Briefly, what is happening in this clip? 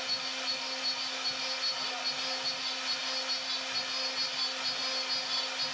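Steady whirring of a running electric motor, with a constant low hum and a high whine that stays level throughout.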